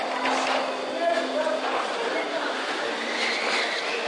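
Indistinct voices over a steady hum, with a couple of short clicks about half a second in.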